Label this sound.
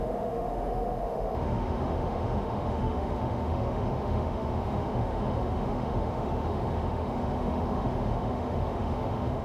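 jet cockpit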